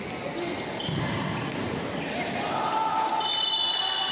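Futsal game sounds: the ball thudding and crowd voices shouting and chattering. From about three and a half seconds in, a steady high-pitched whistling tone joins.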